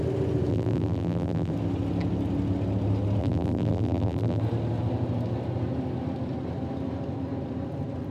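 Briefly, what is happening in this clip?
Engine of a vintage station wagon running as the car drives slowly past, a steady low hum that fades gradually.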